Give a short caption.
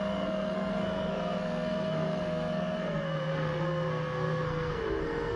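FPV quadcopter's brushless motors whining steadily as heard from its onboard camera, the pitch shifting up and down with the throttle.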